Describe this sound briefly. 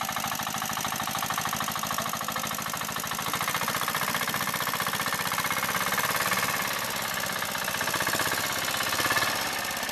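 Engine of a BUV, a homemade basic utility vehicle, running steadily as the vehicle is driven off carrying a load of sand.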